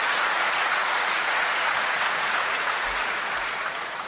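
Audience applause, a steady patter of many hands clapping that fades off over the last second or so.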